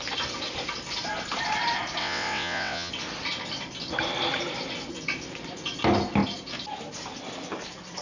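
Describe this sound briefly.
Tap water running and splashing at a sink as a metal cooking pot is rinsed, with a few sharp knocks of the pot later on.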